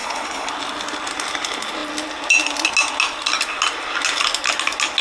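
Hot water poured from a kettle into a ceramic mug of cocoa powder, then a metal spoon stirring hot chocolate, clinking sharply and irregularly against the sides of the ceramic mugs from about two and a half seconds in.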